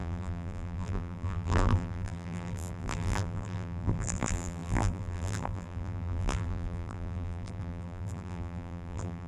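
Rose-ringed parakeet biting into a green chilli with its beak: a short rustle about a second in, then a few scattered sharp, crisp clicks.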